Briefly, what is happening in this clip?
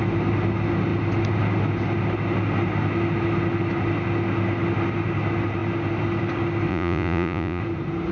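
Cabin noise of a Boeing 747-400's General Electric CF6 engines and rushing air, heard beside the wing. A steady roar.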